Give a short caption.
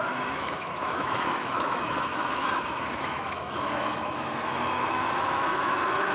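Sur-Ron X electric dirt bike riding: the motor and drivetrain whine, several tones that rise and fall together with speed, over wind rushing on the microphone.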